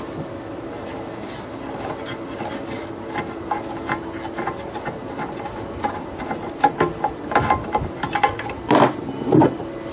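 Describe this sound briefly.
Hand tools and metal engine parts clicking, rattling and knocking in irregular bursts as the fuel tank, carburetor and muffler are unbolted from a small Briggs & Stratton engine.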